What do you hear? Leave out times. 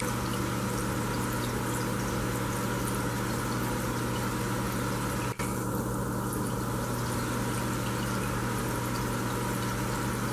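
Aquarium equipment running steadily: water trickling and dripping over a constant low hum.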